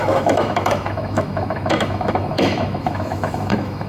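Small plastic clicks and light clatter from handling a sewing machine's drop-in bobbin and snapping its clear plastic bobbin cover shut, with a few sharper clicks about one, two and a quarter, and two and a half seconds in.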